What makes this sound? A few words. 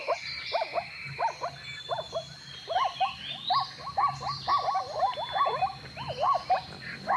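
zebra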